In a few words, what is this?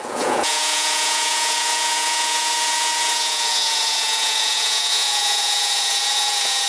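hammer on anvil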